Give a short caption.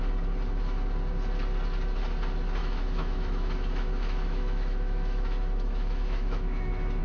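Heavy diesel land-clearing machine running steadily under load, with scattered sharp cracks and knocks over the engine.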